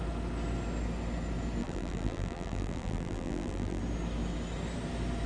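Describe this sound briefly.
Heavy wrecker truck's diesel engine running steadily at idle.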